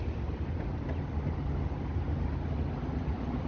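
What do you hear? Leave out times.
Street traffic passing on a city avenue: steady road noise with a low engine rumble, with wind buffeting the phone's microphone.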